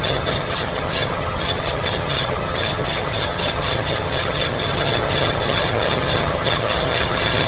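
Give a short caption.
Metal lathe parting off a spinning brass workpiece, the parting tool cutting in with a steady high ringing tone over the lathe's running hum.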